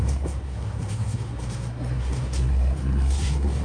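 A marker pen writing on a paper pattern piece: a run of short scratching strokes as the tip forms letters, over a steady low hum.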